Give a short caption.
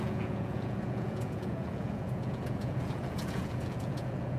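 HGV lorry's diesel engine running steadily under way, heard from inside the cab as a low drone mixed with road noise. A few short knocks come through over it.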